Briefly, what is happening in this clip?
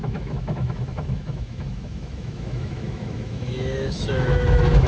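Automatic car wash spraying water and foam onto an SUV, heard from inside the closed cabin.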